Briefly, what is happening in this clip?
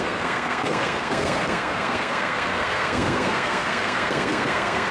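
Firecrackers and fireworks going off all at once in a dense, unbroken crackle.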